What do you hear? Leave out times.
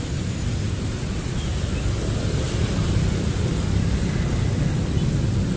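Steady low rumble of wind buffeting the microphone and road noise from a moving motorbike.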